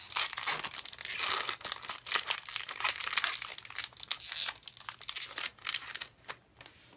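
Foil Pokémon Steam Siege booster pack wrapper crinkling and tearing as it is ripped open by hand. The crackling stops about six and a half seconds in.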